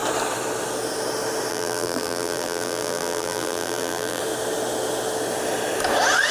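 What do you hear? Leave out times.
A few knocks and clicks.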